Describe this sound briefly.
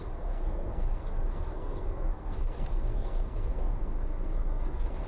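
Volvo truck's diesel engine running steadily at low speed, heard from inside the cab as a deep rumble.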